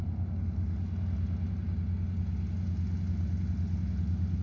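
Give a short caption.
North American SNJ (T-6 Texan) trainer's nine-cylinder Pratt & Whitney R-1340 radial engine running steadily at low taxiing power, gradually growing louder as the plane taxis closer.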